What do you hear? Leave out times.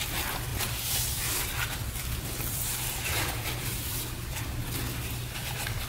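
Soft, irregular scraping and wiping strokes as a gloved hand and a paper towel rub stripper-softened paint and citrus stripping gel off plastic dirt-bike bodywork, over a low steady hum.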